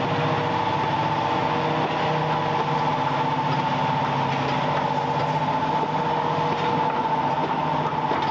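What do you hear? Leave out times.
Class 55 Deltic locomotive's twin Napier Deltic two-stroke diesel engines running as it hauls its train slowly past, a steady high whine over the engine note.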